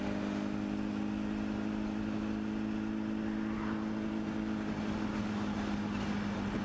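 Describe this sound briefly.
Sport motorcycle engine running at steady cruising revs, a constant engine hum held at even throttle, with wind and road rush over it.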